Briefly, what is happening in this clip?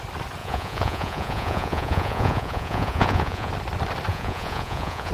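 Wind buffeting the microphone over choppy open sea.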